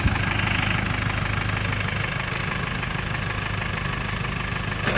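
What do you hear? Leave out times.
Isuzu 4BB1 four-cylinder diesel in an old 4x4 flatbed truck running at idle.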